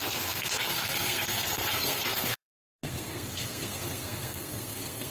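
Hot oil sizzling and crackling around a steamed leg of lamb frying in a black wok. The sound cuts out for about half a second just over two seconds in, then comes back fainter.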